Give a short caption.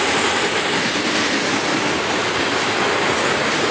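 Freight train cars rolling past, a steady loud rumble and clatter of wheels on rail.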